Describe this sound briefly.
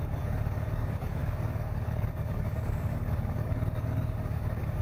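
Motorcycle engine idling with a steady low rumble while stopped.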